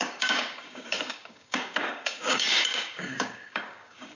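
Irregular metal knocks and clunks, about a dozen, loudest and densest around the middle, from the exposed connecting rod and crank of a two-stroke Maico 500 engine being worked by hand. The owner takes the crank bearings to have locked up.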